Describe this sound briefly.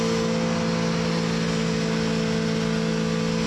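SCAT hovercraft engine and fan running hard.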